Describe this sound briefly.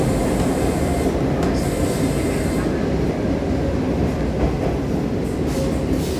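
Stockholm metro C14 car running through a tunnel, heard from inside the carriage: a steady low rumble of wheels and motors. The rumble grows gradually quieter and duller as the train slows toward the next station.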